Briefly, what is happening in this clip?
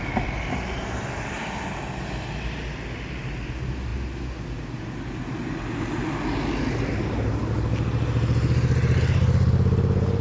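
Road traffic.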